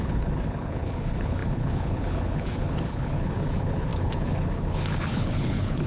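Car driving along a dirt track, heard from inside the cabin: a steady low rumble of engine and tyres on the rough surface, with a brief rush of hiss about four and a half seconds in.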